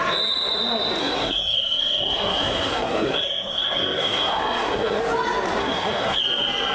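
Four long, steady referee whistle blasts at slightly different pitches, each about a second to a second and a half long, over continuous crowd chatter and voices in a sports hall.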